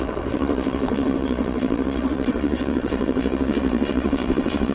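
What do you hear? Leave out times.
Four-cylinder LMS Princess Coronation class steam locomotive 6233 Duchess of Sutherland approaching, its fast, even exhaust beats growing steadily louder.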